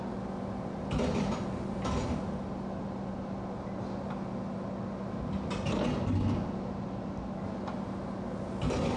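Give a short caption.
Parts catcher of a DMG Mori NLX-2500/500 CNC lathe being cycled.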